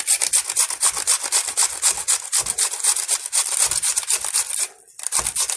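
A raw potato being grated on a stainless steel box grater: a quick, even run of rasping strokes with a short break about four and a half seconds in.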